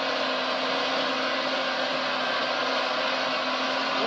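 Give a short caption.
RC scale Liebherr R956 excavator working a dig, its onboard sound module playing a simulated diesel engine sound that runs loud and steady with a constant hum.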